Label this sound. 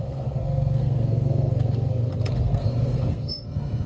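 gas burner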